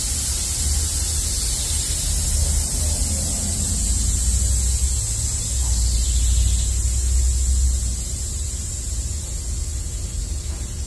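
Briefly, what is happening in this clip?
Air-bag suspension being aired out: pressurised air hissing steadily from the exhaust valves as the bags deflate.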